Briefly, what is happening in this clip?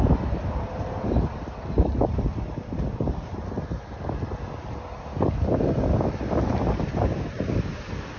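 Wind buffeting a phone's microphone, with road traffic passing.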